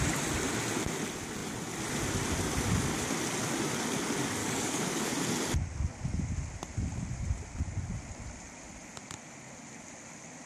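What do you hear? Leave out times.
Mountain creek water rushing steadily.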